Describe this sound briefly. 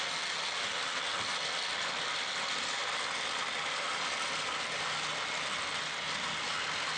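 Two battery-powered TrackMaster Percy toy train engines running laps of plastic track with their wagons in tow. Their motor gearboxes and wheels make a steady mechanical whirring and clatter.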